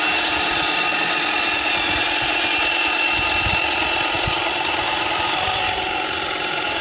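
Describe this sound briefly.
Electric drive and hydraulic pump motors of a scale RC JCB 3CX backhoe loader whining steadily as it drives and works its front bucket.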